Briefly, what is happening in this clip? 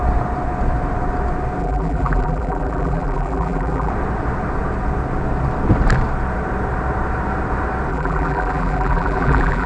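A car on the move heard from inside the cabin: a steady low rumble of road and engine noise with a faint whine that rises slowly in pitch. A few short clicks stand out.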